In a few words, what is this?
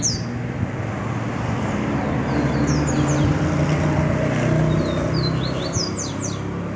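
canary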